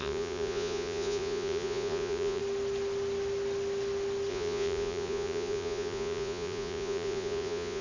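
Steady single-pitch test tone, about 400 Hz, from the Marconi 201A tube radio's speaker. It is the signal generator's AM modulation tone coming through the radio while the generator is tuned to the radio's IF frequency for alignment.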